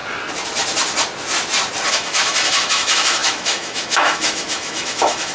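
A bristle brush scrubbing transparent red oxide oil paint onto a painting panel in quick back-and-forth strokes, blocking in a dark shadow area. There is a sharp tap about four seconds in.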